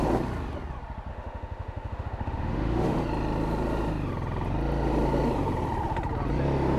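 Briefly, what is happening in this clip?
Honda CRF250L's single-cylinder engine running at low revs.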